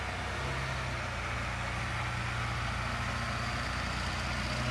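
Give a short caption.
Diesel engines of a rice combine and a loaded bankout wagon running steadily as the wagon pulls away from the combine.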